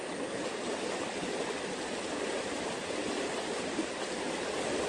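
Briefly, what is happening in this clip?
Fast-flowing water running through a narrow irrigation ditch, a steady rushing noise.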